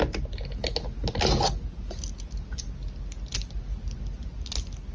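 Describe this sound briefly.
Light scattered clicks and ticks of a small screwdriver working the screws of a carbon fiber folding knife during reassembly.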